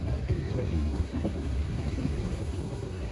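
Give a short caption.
Railroad cars rolling past at close range: a steady, loud rumble of steel wheels on the rails, with a faint high wheel squeal over it.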